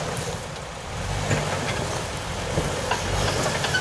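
Jeep engine running with a low rumble as it crawls over rocks, with scattered clicks and crunches of stone under the tyres.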